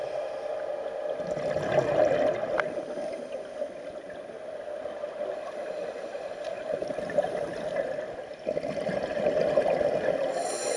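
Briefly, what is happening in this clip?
Scuba diver breathing through a regulator underwater: about four slow breaths, each a rushing, bubbling exhalation with a higher hiss from the regulator.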